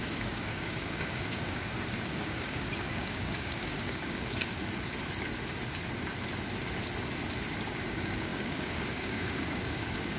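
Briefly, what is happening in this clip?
Hurricane rain falling steadily, with frequent sharp ticks of drops striking nearby surfaces.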